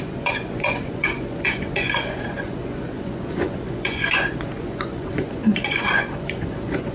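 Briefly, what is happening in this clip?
Cutlery clinking and scraping against a plate in quick taps.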